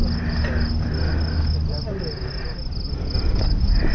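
Insects chirping: a steady, high-pitched trill pulsing evenly several times a second, over a faint low rumble.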